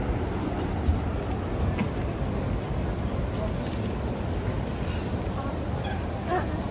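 Steady low outdoor city hum, with faint short high bird chirps now and then.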